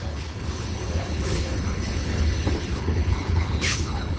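Freight train cars (tank cars and covered hoppers) rolling slowly past on the rails, a steady low rumble of wheels and trucks. There is a short burst of harsher noise about three and a half seconds in.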